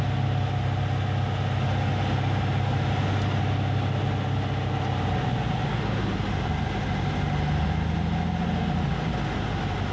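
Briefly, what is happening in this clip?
Light single-engine propeller airplane's piston engine and propeller heard from inside the cabin, a steady loud drone on the landing approach.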